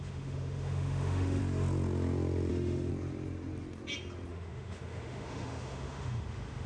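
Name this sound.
vehicle engine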